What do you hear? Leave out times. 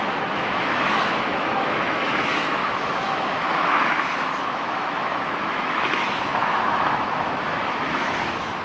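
Twin-engine Airbus A320-family jet airliner on final approach passing low overhead.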